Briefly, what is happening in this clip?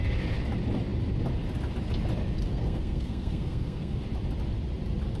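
Electric commuter train running at speed, heard from inside the passenger car: a steady rumble of wheels on rail.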